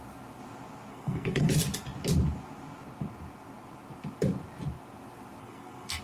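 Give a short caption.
A few short knocks and rustles in a quiet room.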